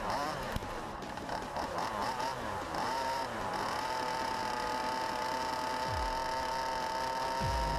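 Two-stroke 25cc petrol engine of a ROVAN Baja RC buggy, heard from on board, revving up and down under quick throttle changes for about four seconds, then held at a steady high pitch at full throttle.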